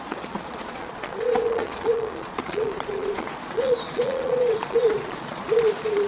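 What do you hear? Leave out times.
Rain falling on mud, a steady patter with scattered drop clicks.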